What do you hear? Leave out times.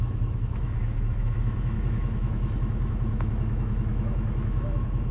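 Pickup truck driving on a paved road, heard from inside the cab: a steady low rumble of engine and tyres.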